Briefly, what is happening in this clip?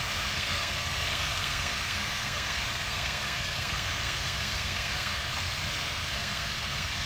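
Onions frying quietly in a pan, with a couple of clicks from the wooden spoon.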